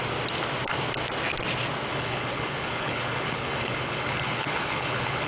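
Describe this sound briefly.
A dog licking a newborn puppy.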